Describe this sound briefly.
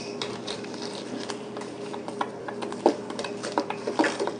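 Irregular small clicks and rustles of disposable gloves being worked onto the hands, over a faint steady hum.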